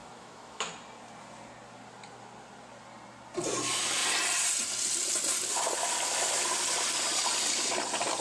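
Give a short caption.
Crane toilet flushing.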